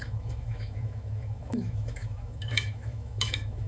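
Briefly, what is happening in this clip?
A person biting and chewing pizza and salad, with scattered short crisp clicks and crunches, over a steady low hum.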